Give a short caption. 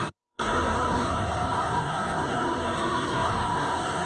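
Range Rover Evoque diesel engine held at a steady raised speed of about 2500 rpm by a pedal depressor, flushing DPF cleaning fluid out through the exhaust.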